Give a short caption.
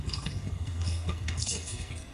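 Kittens moving and nosing right at the microphone: irregular soft clicks and scuffs over a low hum.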